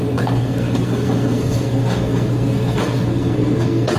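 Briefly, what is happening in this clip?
Shop ambience: a steady low hum, with a few sharp clinks and clatters of things being handled.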